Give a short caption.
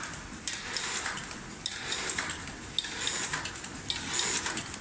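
LDT-YFFT-2000 automatic express envelope sealing and labeling machine running.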